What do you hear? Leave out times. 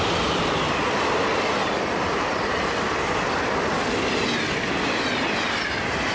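Amtrak Acela Express electric trainset passing at speed: a loud rush of wheels on rail.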